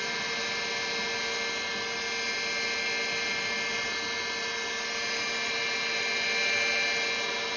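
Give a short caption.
Rotor of a Boeing 737 vertical gyroscope (model 314) spinning at its stabilized running speed: a steady whine made of several fixed tones over a high hiss.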